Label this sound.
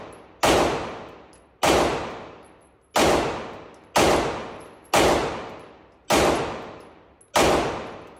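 gunshot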